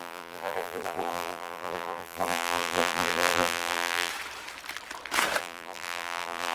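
Cardboard box flaps handled with scattered knocks, then bubble wrap crinkling and rustling in two longer stretches as a bubble-wrapped package is pulled out of the box.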